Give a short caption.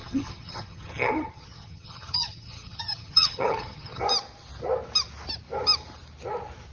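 English Labrador Retriever puppy yipping.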